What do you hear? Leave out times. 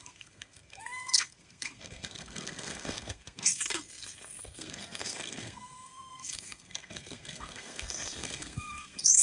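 Macaques squealing and screeching as they scramble over scattered peanuts. Short squeaky calls run throughout.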